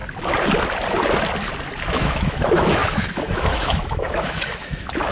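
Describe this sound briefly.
Wind buffeting the microphone, over seawater lapping and splashing irregularly against the shore.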